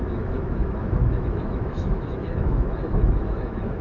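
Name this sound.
car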